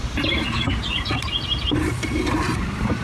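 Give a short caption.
A few light wooden knocks and clicks as croquet balls and mallets are handled and a wooden ball is fitted into the wooden stand.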